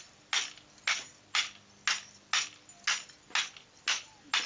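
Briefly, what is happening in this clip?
Rabha bamboo rhythm instrument.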